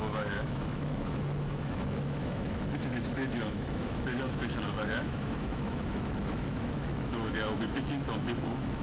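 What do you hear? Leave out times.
Steady rumble and low hum inside a light-rail metro car, with faint voices of other people in the background now and then.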